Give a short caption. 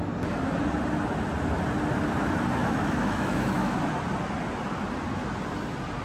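Gatimaan Express arriving behind its electric locomotive: a steady rumble of wheels on rail as the coaches roll past close by.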